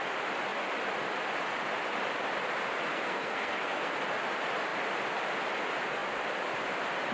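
Steady, even rush of surf and waves breaking on the shore.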